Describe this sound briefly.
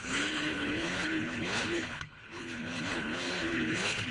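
Dirt bike engine heard on board.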